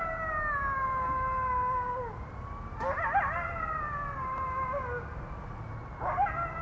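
Wolves howling in chorus, several howls overlapping. Each howl starts with a wavering rise and then holds a long, slowly falling note. New howls come in about two and a half seconds in and again about five and a half seconds in.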